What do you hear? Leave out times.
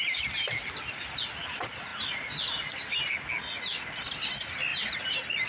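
Small birds chirping: many short, high chirps overlapping without a break.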